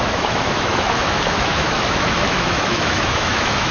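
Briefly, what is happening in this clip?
Steady rush and splash of water in a fast-moving lazy river, lapping around a camera carried at the water's surface, with a water jet splashing down into the channel.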